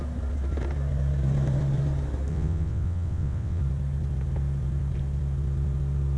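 Diesel engine of a Kubota KX057-5 mini excavator running steadily, its note lifting and getting a little louder about a second in.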